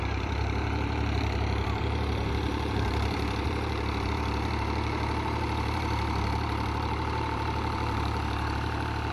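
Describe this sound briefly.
Fiat 480 tractor's three-cylinder diesel engine running steadily under load as it pulls a three-bottom plough through the soil.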